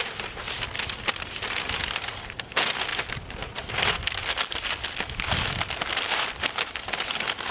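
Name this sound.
paper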